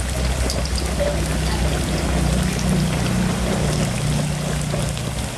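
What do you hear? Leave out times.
Battered banana pieces deep-frying in a wok of hot oil: a steady sizzle with many small crackling pops.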